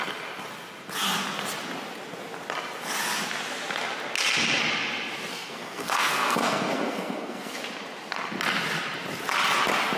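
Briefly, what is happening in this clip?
Hockey pucks shot at a goaltender in an ice arena.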